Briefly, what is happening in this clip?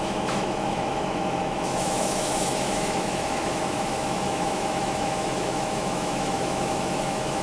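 Water poured from a plastic measuring cup into a steel cooking pot, with a few light clinks of handling, over a steady hum.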